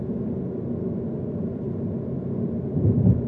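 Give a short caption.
A car driving.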